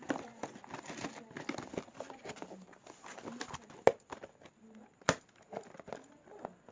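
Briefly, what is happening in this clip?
Handling sounds of a cardboard box, paper leaflets and the small plastic camera on a table.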